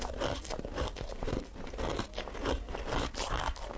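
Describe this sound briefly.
Crushed ice being chewed close to a clip-on microphone.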